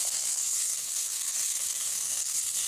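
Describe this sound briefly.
Sausage sizzling as it fries directly on the hot steel top of a wood-burning stove, a steady high hiss.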